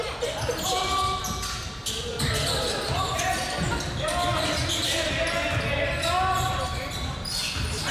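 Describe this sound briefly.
A basketball game in a gym: a basketball bouncing on the hardwood court, mixed with steady talking and shouting from players and spectators.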